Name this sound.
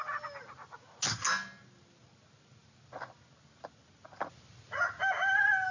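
air pistol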